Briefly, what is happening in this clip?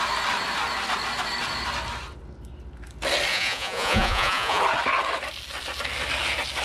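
Garden hose spray nozzle jetting water onto window air conditioner parts and the outer case: a steady hissing spray with splashing, rinsing off bleach and dish-soap cleaner.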